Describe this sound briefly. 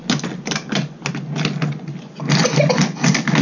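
Wooden toy trains and wooden track pieces clattering as they are handled on a table.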